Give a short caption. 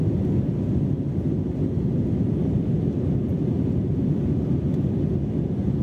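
Steady low drone of a jet airliner's cabin in flight: engine and airflow noise heard from a window seat.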